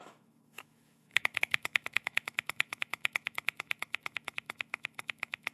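Akko CS Ocean Blue tactile switches in a Bakeneko60 mechanical keyboard, pressed rapidly: after a couple of faint ticks, a fast, even run of sharp key clicks, about eight a second, starts a second in. This fast typing brings out a rattle inside the switch.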